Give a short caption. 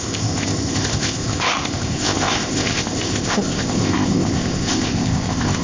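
Long-tailed macaques scuffling and rolling in dry leaf litter: irregular rustles and small crackles.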